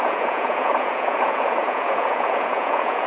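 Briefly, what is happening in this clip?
Small woodland waterfall splashing over rocks into a shallow stream: a steady, even rush of water.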